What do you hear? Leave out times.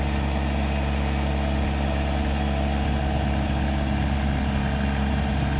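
Vermeer 725 mini skid steer's engine running steadily, with a couple of brief swells in level.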